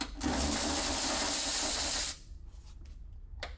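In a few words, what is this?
power tool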